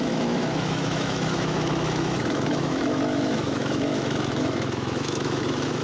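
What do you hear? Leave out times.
Two-stroke dirt bike engine running under way, heard close from the rider's own bike.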